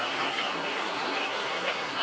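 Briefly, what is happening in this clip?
Waterfall rushing steadily with birds chirping over it.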